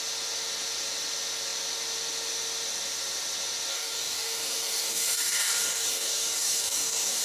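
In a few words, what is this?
circular saw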